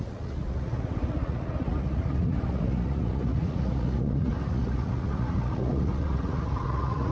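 A moving vehicle's steady low rumble of road and wind noise, with wind buffeting the microphone. It drops off suddenly near the end.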